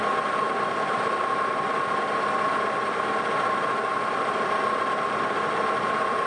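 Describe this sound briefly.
Metal lathe running with a steady high whine while a center drill in the tailstock cuts a center hole in the spinning workpiece.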